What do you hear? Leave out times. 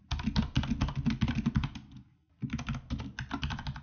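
Computer keyboard typing: quick runs of keystrokes broken by short pauses.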